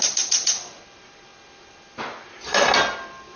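Gas range burner igniter clicking rapidly, about six sharp clicks in the first second, as the burner is lit under a pan. Then two clanks of metal cookware, the second leaving a short metallic ring near the end.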